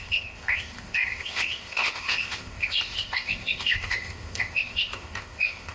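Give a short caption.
A flock of young chickens peeping and chirping nonstop, many short high calls overlapping, over a low steady hum.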